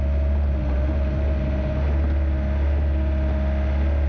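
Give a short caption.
Yanmar B50 mini excavator's diesel engine running steadily under working load as the machine digs out a tree stump and pushes the tree over.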